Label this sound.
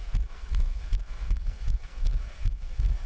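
footsteps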